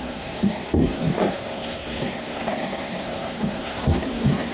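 Kitchen faucet running steadily into a stainless steel sink as a pan is rinsed under it, with a few short knocks about half a second in and again near the end.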